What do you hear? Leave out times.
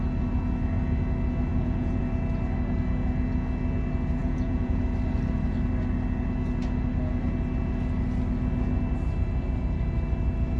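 Ship's engine running steadily: a low rumble with a constant multi-tone hum.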